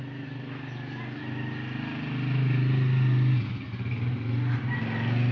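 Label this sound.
vehicle engine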